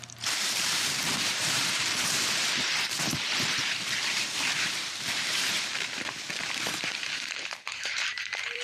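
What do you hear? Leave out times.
Crinkling and rustling of plastic rubbish bags and wrappers, with many small crackles.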